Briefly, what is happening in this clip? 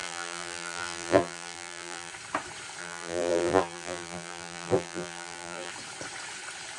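Beef cubes cooking in butter and oil in a stainless saucepan on a gas burner: a steady bubbling sizzle.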